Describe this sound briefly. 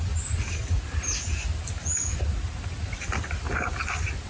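Page of a large picture book being turned.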